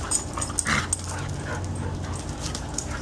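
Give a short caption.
Two dogs play-fighting: scuffling with many short sharp noises and brief dog vocalisations, over a steady low hum.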